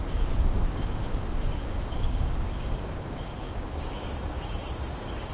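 A forest bird repeating a short high call note over and over, about two a second, each note steady in pitch. It sounds over a low background rumble that fades a little after the first half.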